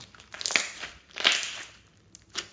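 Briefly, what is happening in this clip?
Hands squishing, pressing and folding a large lump of glossy slime mixed with small beads, giving irregular clusters of short, sharp sticky sounds.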